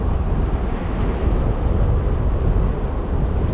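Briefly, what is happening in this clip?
Wind rushing over the camera microphone of a paraglider in flight.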